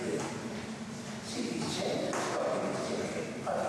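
A voice speaking in short phrases with pauses, echoing in a large church.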